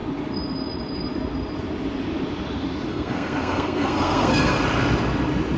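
Stadler Variobahn light-rail tram running along its track with a steady rumble; about three and a half seconds in, a louder rushing swell as an oncoming tram passes on the next track, with a short click at its height.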